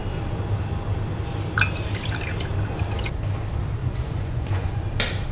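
A glass mug of water clinks lightly against a stone countertop about two seconds in, followed by a few faint ticks. Two short hissy sounds come near the end, over a low steady hum.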